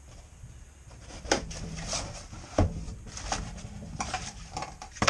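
Packing tape on a cardboard box being slit and the box flaps pulled open: cardboard scraping and rustling, with three sharp knocks along the way.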